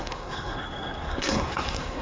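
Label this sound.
phone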